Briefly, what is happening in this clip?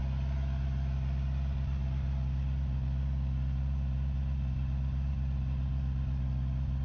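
Honda CB650R's 649 cc inline-four engine idling steadily through its factory muffler.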